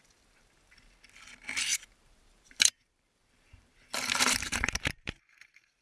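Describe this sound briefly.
Cedar branches rustling and scraping against a tree climber and his gear as he moves.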